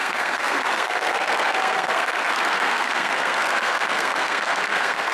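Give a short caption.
A large audience applauding: scattered claps quickly thicken into dense, steady clapping.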